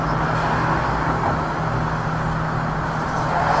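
Steady low background hum with a faint even hiss, no distinct events.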